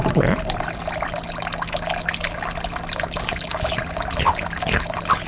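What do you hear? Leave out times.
Kitchen tap running a thin, steady trickle of water into the sink.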